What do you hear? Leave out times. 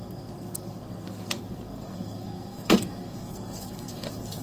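Fish soup simmering in an open electric multicooker over a steady low hum, with a few sharp clicks, three of them loud and spread through the stretch.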